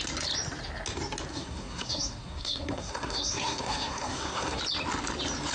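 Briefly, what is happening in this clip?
Soapy water sloshing and splashing in a metal pot as a ladle and hands stir small plastic toy cars around, with frequent short knocks of the ladle and toys against the pot.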